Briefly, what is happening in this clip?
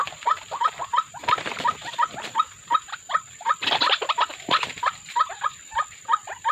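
White-breasted waterhens calling.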